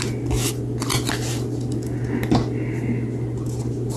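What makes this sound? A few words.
paper handling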